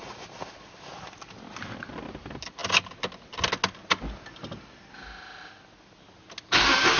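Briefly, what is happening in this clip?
Clicks and knocks from someone settling into the driver's seat.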